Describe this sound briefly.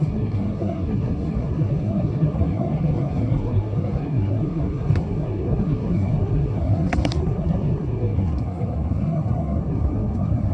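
Bus engine and road rumble heard from inside the moving bus: a steady low drone.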